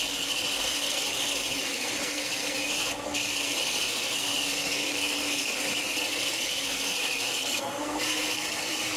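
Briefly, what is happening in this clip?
Electric hand mixer running steadily, its beaters whipping butter and sugar in a stainless steel bowl while the creaming turns pale and fluffy.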